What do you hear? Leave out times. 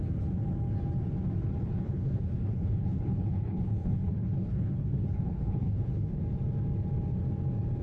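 Boeing 777 jet engines heard from inside the cabin as the airliner rolls along the ground: a steady whine over a loud, even rumble.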